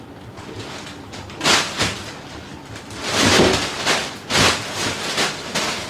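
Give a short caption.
Large thin plastic bag from a toilet-paper multipack crinkling and rustling in irregular bursts, some sharp and some drawn out, as cats move in and around it.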